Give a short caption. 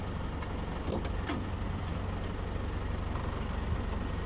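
An off-road 4x4's engine.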